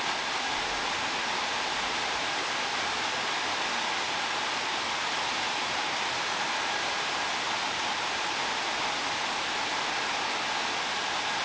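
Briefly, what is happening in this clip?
Steady rush of running water, unbroken throughout, with one short click late on.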